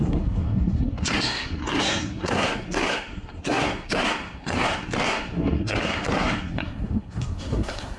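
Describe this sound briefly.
Glock 34 9mm pistol fired in a fast string of shots, many in quick pairs, during a timed competition stage.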